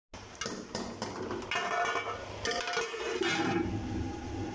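Clinks and knocks of a metal lid being handled and set on a metal cooking pot, with brief ringing between the knocks.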